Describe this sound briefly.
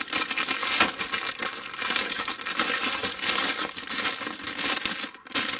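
Clear plastic bags crinkling and crackling as bagged plastic model-kit sprues are handled and shifted in their box.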